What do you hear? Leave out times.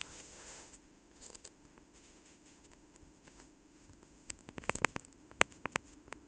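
Handling noise of a phone camera and a fork in a metal sardine tin: scattered light clicks, taps and rustles.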